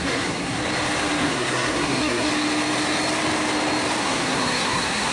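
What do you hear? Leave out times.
John Deere 9560R tractor's diesel engine running steadily with a high whine, getting louder as the tractor pulls the two Miskin DW25 scraper wagons toward the microphone.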